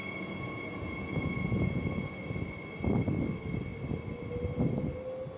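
Regio 2N double-deck electric train pulling away: a steady high whine from its traction equipment, joined by a lower tone that slowly rises in pitch as it accelerates. Irregular low rumbles come through it, the loudest about two and a half seconds in.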